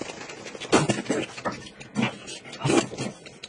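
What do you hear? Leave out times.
Noodles being slurped and chewed close to the microphone, in a run of short, irregular bursts with a few louder slurps.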